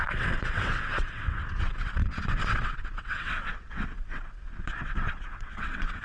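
Handling noise on a GoPro's housing: fingers tapping and rubbing the case give irregular knocks, scrapes and low thumps over a steady high hiss.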